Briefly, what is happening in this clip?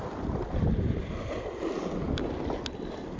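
Wind buffeting the microphone over sea waves washing against shore rocks, with a few small sharp clicks.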